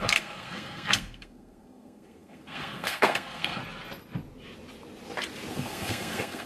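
A hinged wooden wall panel being handled and moved, giving a series of sharp knocks and clicks with a quieter pause about one and a half seconds in.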